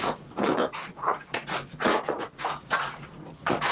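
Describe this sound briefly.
Plywood parts and tools being picked up, set down and slid about on a wooden workbench.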